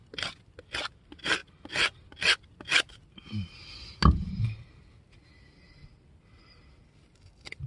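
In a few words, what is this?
knife scraping wood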